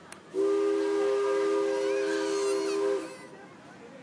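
A loud horn blast, several steady notes sounding together as a chord. It starts about half a second in and is held for nearly three seconds before cutting off.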